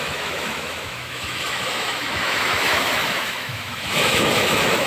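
Small sea waves breaking and washing up a sandy shore, the surf swelling and ebbing, with a louder wave breaking a little past four seconds in.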